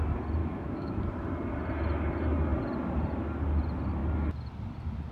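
Outdoor background rumble that swells a little midway and cuts off abruptly about four seconds in, with faint high chirps repeating about twice a second.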